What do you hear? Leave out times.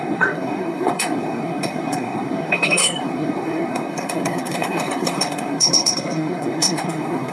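Small metal parts and tools of an Abu Ambassadeur 2500C baitcasting reel being handled on a workbench: scattered, irregular sharp clinks and clicks over a steady low hum.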